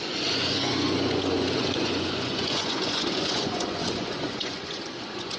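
Heavy rain falling steadily, with a motor vehicle's engine humming past during the first couple of seconds. A few sharp clicks sound later on.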